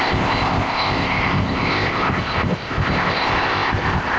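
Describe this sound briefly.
Jet airliner engines running: a loud, steady rush of engine noise.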